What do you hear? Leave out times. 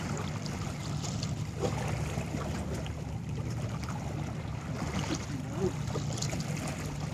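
Small waves lapping and splashing against shoreline rocks in irregular washes, over a low steady rumble.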